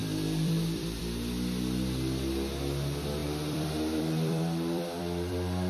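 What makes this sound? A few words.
car engine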